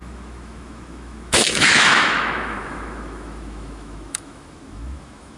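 A single shot from a .32 caliber CVA percussion-cap muzzleloading squirrel rifle about one and a half seconds in, a sharp report followed by a long echoing tail that fades over about a second.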